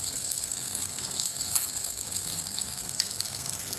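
Chicken shami kabab patties shallow-frying in hot oil in a non-stick pan: a steady sizzle with an occasional sharp pop.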